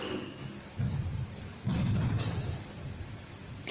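A badminton racket strikes a shuttlecock with a sharp crack near the end. Before it come dull thuds of footsteps on a wooden court floor about one and two seconds in, with a brief high squeak of a shoe sole just after the first.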